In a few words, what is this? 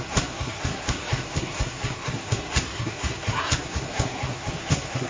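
engine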